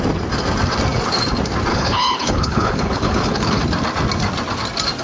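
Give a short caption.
Strong wind buffeting the microphone: a steady rumbling rush with crackle, without a break.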